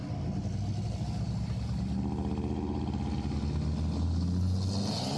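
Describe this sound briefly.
Pickup truck engines revving hard under heavy load as two chained trucks pull against each other.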